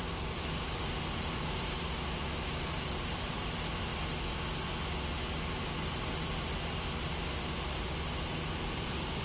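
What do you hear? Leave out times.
Helicopter in flight: a loud, steady drone of rotor and turbine engine.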